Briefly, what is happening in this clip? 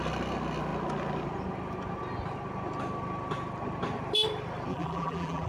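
Motor scooter running steadily at low speed.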